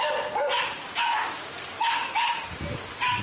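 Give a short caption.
A dog barking over and over in clusters of quick, high barks, over the steady hiss of heavy rain.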